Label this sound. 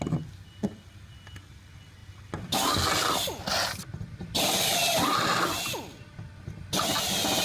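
drill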